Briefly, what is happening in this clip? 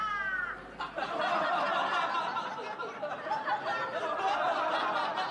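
Two short pitched calls.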